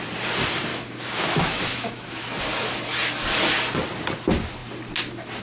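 Rustling of clothes sliding on carpet in slow swells as a person writhes and rolls on the floor, with a few sharp knocks about four and a half seconds in.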